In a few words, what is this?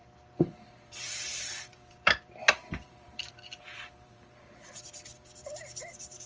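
aerosol spray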